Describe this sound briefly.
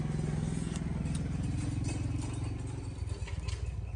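Outdoor village ambience.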